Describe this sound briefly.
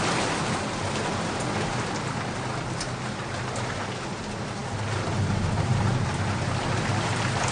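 Heavy rain falling steadily.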